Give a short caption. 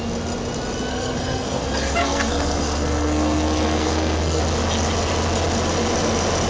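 Volvo B7TL bus under way, heard from the upper deck: the Voith automatic gearbox whines, rising slowly in pitch as the bus gathers speed.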